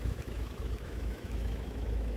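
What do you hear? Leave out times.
Low, gusty rumble of wind buffeting the microphone over the engine and tyre noise of an SUV rolling slowly close alongside.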